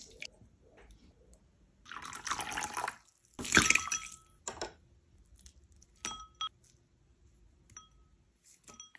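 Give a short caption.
A run of short kitchen prep sounds in separate bursts.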